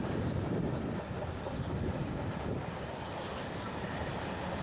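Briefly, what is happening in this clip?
A freight train of tank wagons rolling past at close range: a steady, loud rumble of steel wheels on the rails, with wheel clatter and thin, high ringing tones from the wheels.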